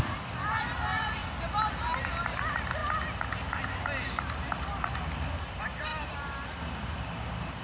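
Women's voices calling and shouting across an outdoor soccer field, too far off for words to be made out, over a steady low rumble. There are scattered short knocks, and a sharp thump just after the start.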